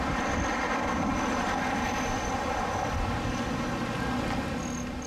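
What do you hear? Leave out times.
A passing vehicle.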